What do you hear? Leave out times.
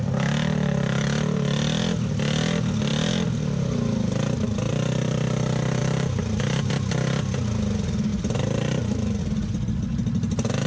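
Can-Am Outlander 450's single-cylinder engine revving hard and unevenly as the ATV churns through deep mud, with irregular clattering and knocks from the spinning mud tyres and machine. The exhaust note sits low in the mud water and has been likened to "Shrek farting in a bathtub with 3 inches of water in it."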